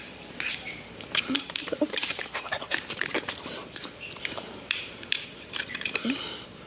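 A house cat scuffling with a red string toy on a cloth mat: scattered scratching, rustling and sharp little clicks as it grabs and claws at the toy.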